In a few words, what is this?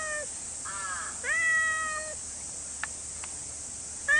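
cat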